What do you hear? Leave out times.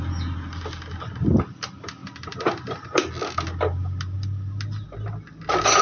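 Flat screwdriver prying a motorcycle headlight's plastic lens away from its housing. Scattered clicks and scrapes of the metal tip on plastic come as the heat-softened adhesive is worked loose.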